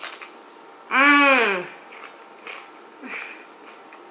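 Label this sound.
person eating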